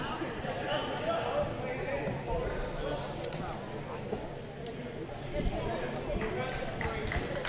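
A basketball being dribbled on a hardwood gym floor, with short high squeaks and the murmur of voices in the gym around it.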